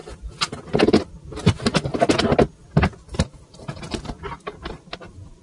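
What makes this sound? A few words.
plastic parts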